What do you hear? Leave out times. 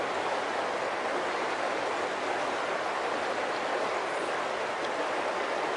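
Shallow river running over rocks in a riffle: a steady, even rush of flowing water.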